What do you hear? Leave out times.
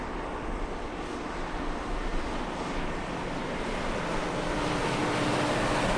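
Semi-trucks passing at highway speed: diesel engine and tyre noise swell and fade.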